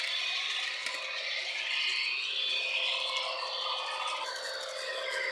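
Model electric train running on its track, the wheels and motor giving a steady mechanical rattle and scrape.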